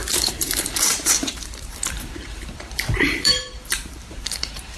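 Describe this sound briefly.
Shells of cooked prawns being cracked and pulled apart by hand, an irregular run of crackling, tearing and small snaps.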